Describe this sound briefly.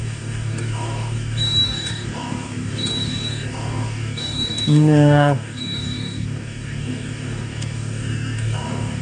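Saab 9-3 convertible's dashboard warning chime sounding bing-bong again and again over the steady hum of the idling engine, a sign that the electric soft top has stopped part way and failed to complete its cycle.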